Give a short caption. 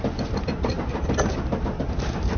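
A vehicle engine running with a steady low rumble.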